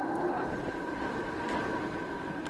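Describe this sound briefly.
A vehicle running steadily: a low rumble with a constant high whine and a few sharp clicks.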